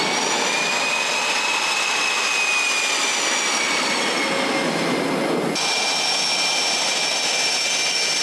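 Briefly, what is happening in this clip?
Fighter jet engines (F-16 and F-15) running as the jets taxi: a steady rushing noise topped by a high turbine whine that slowly rises and falls in pitch. The sound changes abruptly several times as shots change.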